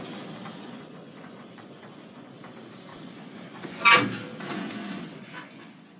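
Cooking pot being handled at a wood stove oven: a light knock just after the start and a loud metal clank about three and a half seconds in, over a low steady hiss.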